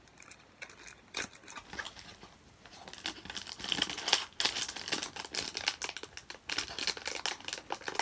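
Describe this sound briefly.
Foil booster-pack wrapper being crinkled and torn open by hand.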